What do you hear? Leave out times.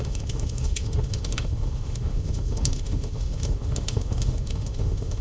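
Steady low rumbling ambience with scattered crackles and pops throughout: the background sound bed of a subliminal audio track.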